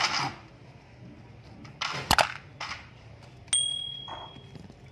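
Plastic toys being handled on artificial grass: a rustling clatter at the start, a few sharp knocks, then a single short ringing ding that fades over about a second.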